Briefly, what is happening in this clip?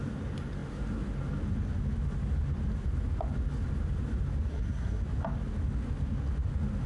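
Steady low rumble of a restaurant kitchen's ventilation.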